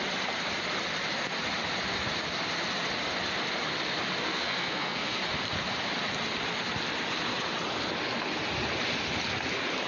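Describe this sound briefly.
Heavy tropical-storm downpour on flooded ground: a steady, loud hiss of rain.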